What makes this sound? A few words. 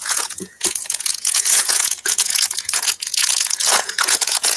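card pack wrapper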